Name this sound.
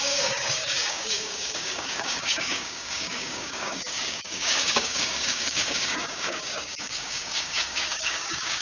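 air spray gun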